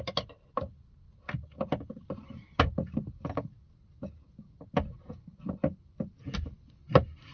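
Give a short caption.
Plastic clicks, knocks and scrapes as a plastic trim pry tool and a hand work against the plastic instrument cluster housing of a Hyundai Staria dashboard.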